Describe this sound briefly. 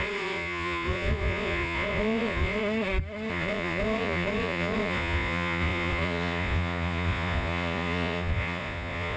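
Motocross bike engine heard on board under hard racing throttle, its pitch climbing and falling over and over as the rider revs through the gears and rolls off for corners.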